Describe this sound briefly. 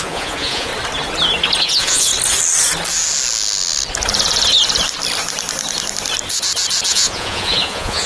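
Male southern masked weavers chattering: long runs of fast, buzzy ticking calls.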